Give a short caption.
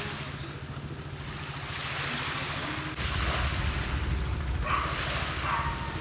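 Sea waves washing onto a sandy beach.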